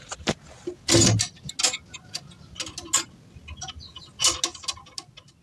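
A casement window being pulled shut and latched: a string of clicks and knocks from the frame and latch, the loudest about a second in and another a little past the middle.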